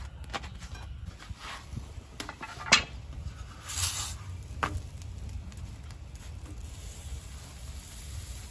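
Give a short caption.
A wooden spatula tapping and scraping against flatbreads and metal.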